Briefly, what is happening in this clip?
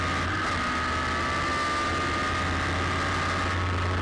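Suzuki Hayabusa four-cylinder motorcycle engine with an Akrapovic exhaust, run hard in a race car on track, its pitch slowly rising and falling through the corners.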